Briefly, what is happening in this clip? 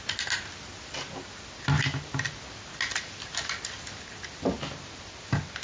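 Lego plastic bricks clicking and rattling as small pieces are handled and pressed onto a model, a scatter of sharp irregular clicks with a few duller knocks.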